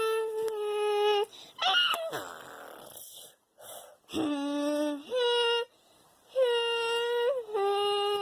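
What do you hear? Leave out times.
A child's voice making monster roars and screeches.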